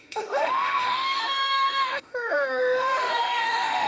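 Dinner guests cheering with two long, high-pitched whoops. The first runs from about half a second in to about two seconds; the second dips in pitch and then rises and holds. A few claps come right at the start.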